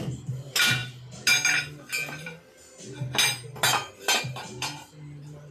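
Flat steel bar stock clanking against a steel pipe and tools on a wooden board as it is handled and worked: about half a dozen sharp metallic clanks, each with a short ring.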